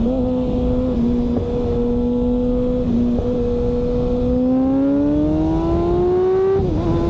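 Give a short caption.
Kawasaki ZX-6R inline-four sport bike engine at highway cruising revs under a steady rush of wind.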